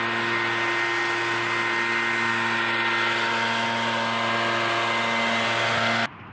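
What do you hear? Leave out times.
Backpack leaf blower engine running steadily, with a rush of air from the tube.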